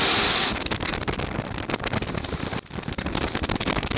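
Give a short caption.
Supercharged Toyota 2UZ-FE V8 of a lifted pickup.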